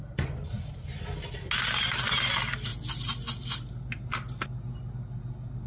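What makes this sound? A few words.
seasoning grinder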